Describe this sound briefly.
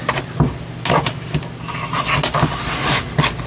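Rotary cutter trimming the edge of a stack of folded printer paper along a ruler on a cutting mat.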